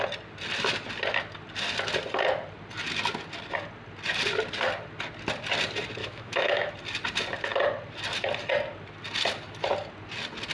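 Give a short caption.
A bundle of thin wooden sticks in a holder, rattling and clicking as a hand works through them. The clatter comes in irregular clusters.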